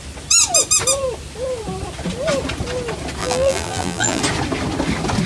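German Shepherd puppies whimpering and whining in a string of short rising-and-falling cries, with a few high, squeaky yelps about half a second in, over light scuffling.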